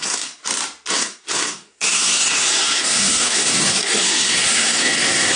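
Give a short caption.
Cordless drill-driver driving and countersinking screws into the wooden planks of a workbench top.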